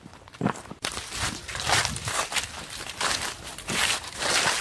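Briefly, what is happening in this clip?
Footsteps crunching through dry fallen leaves on a dirt path.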